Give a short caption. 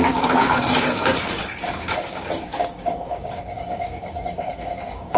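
Water being poured out of a metal saucepan.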